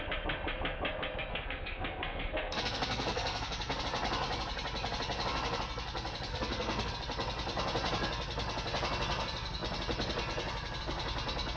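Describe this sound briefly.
Borewell drilling rig running under load: a rapid, steady knocking from the down-the-hole air hammer over the engine and compressor, with compressed air blasting rock cuttings and dust out of the hole.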